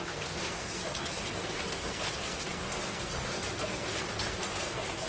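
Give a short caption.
Heavy rain falling steadily: an even hiss with many sharp individual drop hits through it.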